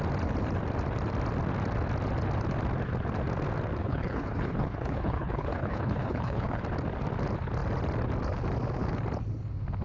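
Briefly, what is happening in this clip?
2006 Mini Cooper S on the move: a steady mix of engine and road noise, heaviest in the low end.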